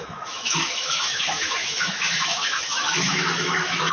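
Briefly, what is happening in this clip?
A single thump.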